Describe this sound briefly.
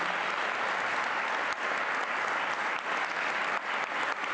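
Audience applauding steadily.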